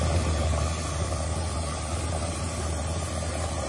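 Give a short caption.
Blue Heron 120 pulse jet engine running with a steady low drone.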